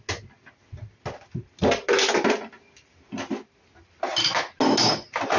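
Metal tools and faucet parts handled on a stainless steel sink: irregular clinks, knocks and scrapes, loudest about one and a half seconds in and again around four and a half seconds in.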